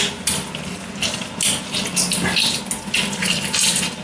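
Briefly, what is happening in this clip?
Citrus fruit squeezed by hand over a raw whole chicken in a pan: faint, irregular squishes of the fruit and drips of juice falling onto the meat and pan.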